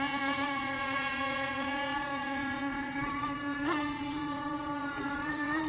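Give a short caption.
AquaCraft Lazer RC boat's two-stroke gasoline engine running flat out as the boat speeds across the water, a steady high-pitched buzzing drone.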